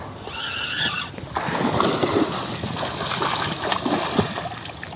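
Water splashing as a hooked huchen (Danube salmon) thrashes at the surface, with irregular knocking and rustling that starts about one and a half seconds in.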